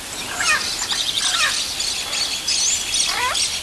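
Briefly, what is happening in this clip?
White-faced whistling ducks calling: a string of clear, thin whistles, each sliding steeply in pitch, spread across the whole stretch.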